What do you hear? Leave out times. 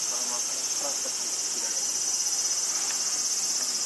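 A dense chorus of insects singing outdoors: a steady, high-pitched shrill that doesn't let up. Faint distant voices come and go underneath.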